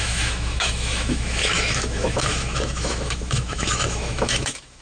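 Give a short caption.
Light handling of a stainless steel camp cook pot: a cardboard insert rustling and scraping, with scattered sharp clicks and taps of the pot's wire folding handle and lid.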